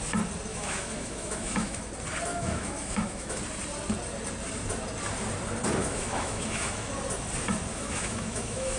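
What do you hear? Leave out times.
Hands tossing and kneading spice-marinated chicken pieces in a large metal tray: soft wet handling with irregular knocks against the tray.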